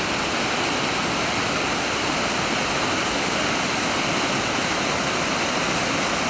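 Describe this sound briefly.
Whitewater rushing through a rocky chute and over ledges in a steady, loud roar of falling water that does not change.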